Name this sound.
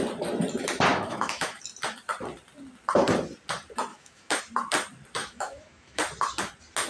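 table tennis ball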